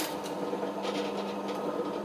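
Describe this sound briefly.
SK11 SDP-300V 300 W benchtop drill press running steadily while its bit is fed into a wooden board, the motor's hum under the scraping of the bit cutting wood, with a few sharp ticks.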